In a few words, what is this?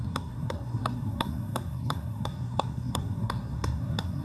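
golf ball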